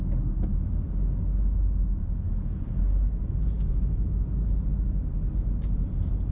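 Car driving along a city road, a steady low rumble of engine and tyre noise heard from inside the cabin, with a couple of faint clicks.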